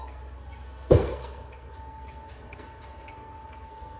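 A single sharp thump about a second in, over a steady high hum and faint regular ticking.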